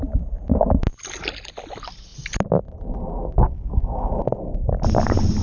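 Muffled gurgling and sloshing water with scattered knocks, heard through an action camera's microphone held underwater. About five seconds in the camera comes out of the water and a steady open-air hiss takes over.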